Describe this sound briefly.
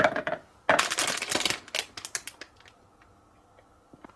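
Dried scallops dropped one by one into a plastic tub with small clicks.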